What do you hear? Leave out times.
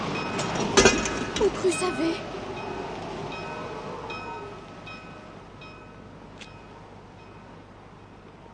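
A heavy stone tomb slab being levered open with a wooden cross: a long, continuous grinding and scraping of stone.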